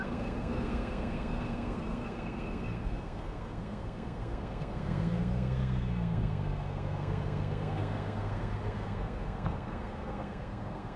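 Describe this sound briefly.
Steady low rumble of motor traffic.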